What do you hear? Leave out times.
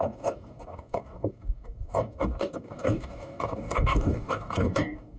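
A screwdriver scraping and clicking against a thin sheet-steel bowl, with sharp metal knocks and rubbing as the bowl is worked loose and lifted out of its oily metal cup.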